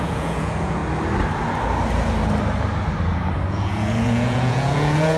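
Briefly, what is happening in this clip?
Cars driving past one after another at low speed.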